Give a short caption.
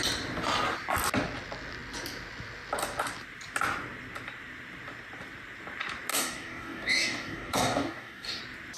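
Scattered light clicks and taps of a screwdriver and plastic parts being handled while an iRobot Roomba 960 robot vacuum is taken apart.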